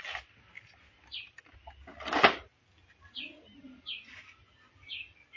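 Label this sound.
box, bird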